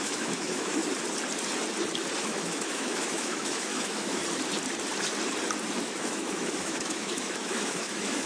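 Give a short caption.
A steady, unchanging hiss of rushing water, like heavy rain or a stream.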